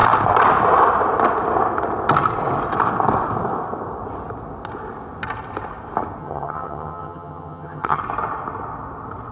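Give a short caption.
Ice hockey pucks being shot at a goaltender: sharp cracks of stick on puck and puck off pads and boards, echoing in the rink, with swells of skate blades scraping the ice.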